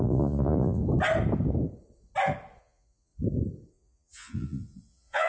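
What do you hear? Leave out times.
A dog growling and barking aggressively at a cat: a long low growl.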